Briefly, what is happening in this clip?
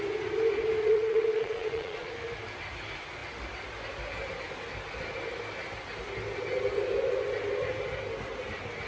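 Lionel O scale model trains, the Hogwarts Express and a 0-6-0 steam switcher, running on three-rail track with a steady rolling, clicking running noise.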